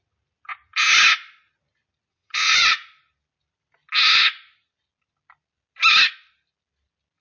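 A frog's distress screams as it is held in a snake's jaws: four loud cries, each about half a second long, roughly a second and a half apart.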